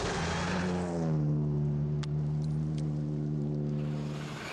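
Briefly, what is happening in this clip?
Rally cars driven flat out on gravel stages, one after another, their engines revving up and dropping back again and again through gear changes and lifts, with the hiss of tyres and gravel underneath.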